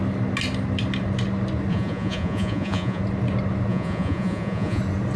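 Light clicks and knocks of a silicone cakesicle mould being handled over a tray as a chocolate-coated cakesicle is pushed free, the sharpest about half a second in, over a steady low hum.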